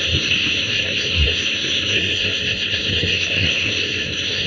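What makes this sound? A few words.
hiss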